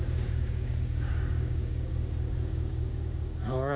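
A steady low rumble with little above it. A man's voice begins near the end.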